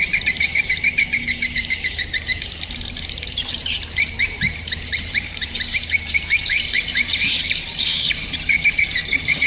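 Swiftlets twittering: a fast, unbroken run of short high chirps, several a second. This is the swiftlet call sound used to lure swiftlets to a nesting house.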